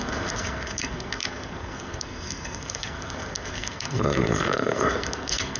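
Small, sparse plastic clicks and taps as the feet and head of a Rock Lords transforming figure are folded in to close it up into its rock form. A short low hum from a man comes about four seconds in.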